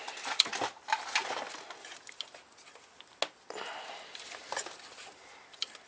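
Scattered light clicks, taps and rustling as hands work the accessory drive belt free around the tensioner and pulleys in an engine bay, with a few sharper clicks.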